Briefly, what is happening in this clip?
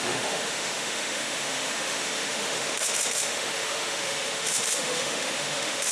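A string of sharp clicks in small groups, about ten in all, over a steady hiss and low hum.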